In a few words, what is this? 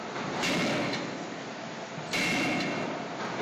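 forging hammer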